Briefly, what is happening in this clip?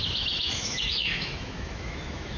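Birds singing.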